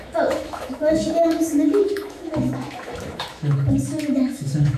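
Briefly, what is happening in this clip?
A hand stirring wet plaster mix around a basin, a soft watery sound under quiet talking.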